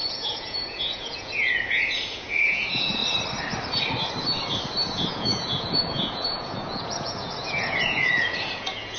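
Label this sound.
bird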